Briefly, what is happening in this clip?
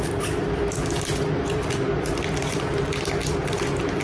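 Plastic snack packaging crinkling and rustling as it is handled.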